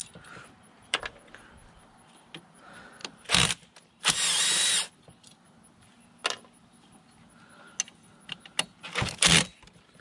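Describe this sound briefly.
Cordless driver spinning in several short bursts as it backs screws out of the rear rectifier end of a Denso alternator.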